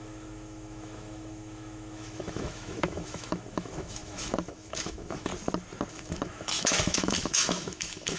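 Footsteps and body movement through dry leaves and brush: irregular crunches and snaps begin about two seconds in, with a dense stretch of crackling rustle a little past the middle.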